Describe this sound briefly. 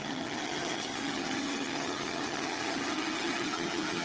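Winch motor running under load as it pulls a mired 4x4 forward through mud.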